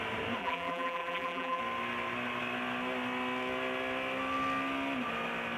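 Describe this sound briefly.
Alfa Romeo 156 S2000 race car's four-cylinder engine heard from inside the cockpit, its pitch climbing steadily through each gear and dropping sharply at several upshifts.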